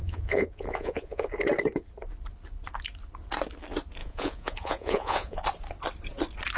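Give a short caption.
Close-miked crunching and chewing of a flaky pastry, with many small crisp crackles. Later come sips and swallows of a drink from a plastic cup.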